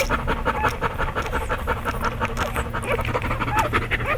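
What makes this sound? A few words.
dog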